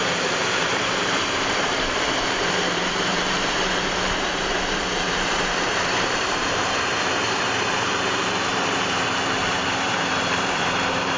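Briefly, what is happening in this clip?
Tractor diesel engine running steadily under load while pulling a rotavator through flooded paddy mud.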